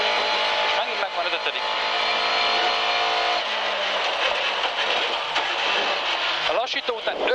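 Lada 2107 rally car's four-cylinder engine pulling hard at speed, heard from inside the cabin. The engine note holds steady, then changes about three and a half seconds in.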